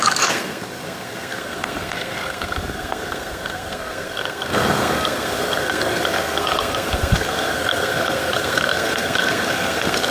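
Horse moving on soft arena dirt: a few light clicks while it stands and walks off, then muffled low hoofbeats as it picks up the pace, over a steady outdoor background.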